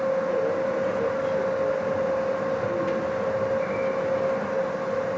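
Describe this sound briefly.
Steady mechanical drone of an indoor ice rink's machinery, a constant hum over an even rushing noise, with a faint knock now and then.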